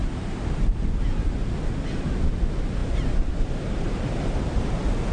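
Surf of a rough sea breaking in a steady wash of noise, with wind rumbling on the microphone.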